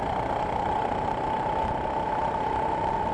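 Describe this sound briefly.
Go-kart engine running hard at a steady high pitch that slowly rises, recorded from the kart itself.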